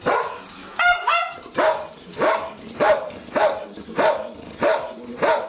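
Two schnauzers barking in a steady rhythm, about three barks every two seconds, with two higher, whining yelps about a second in.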